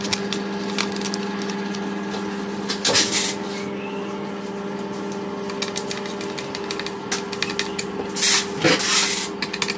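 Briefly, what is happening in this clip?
Small clicks, taps and rustles of a screwdriver turning terminal screws and wires being handled at an irrigation timer's screw terminal block, coming in scattered bunches.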